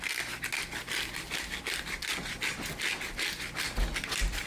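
Hand pepper mill grinding black pepper: a quick, even run of gritty crunching twists, about four a second.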